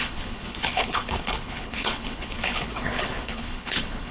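Oracle cards being turned over and laid down on a table by hand: soft card rustles and slaps, with three sharper clicks about two seconds apart.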